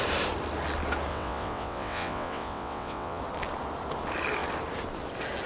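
Fishing reel whirring and clicking in four short bursts of a half second or so, as line is wound or pulled off the reel while a hooked pike is played.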